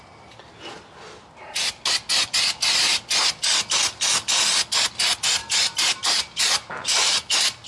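Aerosol brake cleaner sprayed in many short hissing bursts, about three a second, starting about one and a half seconds in.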